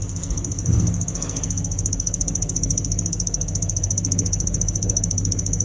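Corsair ML120 Pro 120 mm magnetic-levitation PC fan whistling, a high-pitched tone pulsing rapidly and growing louder. The whistle is the sign of a faulty fan.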